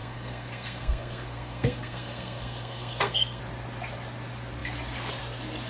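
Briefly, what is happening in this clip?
Dishes being handled and washed at a kitchen sink: a few scattered clinks and knocks over a steady low hum.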